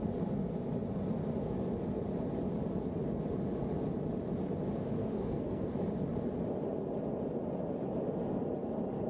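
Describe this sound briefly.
Gas forge burner running steadily and loudly at full flame.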